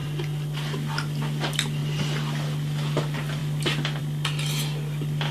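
Someone eating a plate of noodles: scattered small clicks of cutlery against the plate and faint chewing, over a steady low hum.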